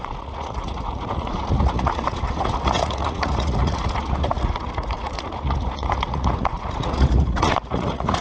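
Mountain bike descending a loose gravel trail at speed: tyres crunching over stones, the bike rattling and clattering over bumps, with wind rumbling on the handlebar-mounted camera's microphone.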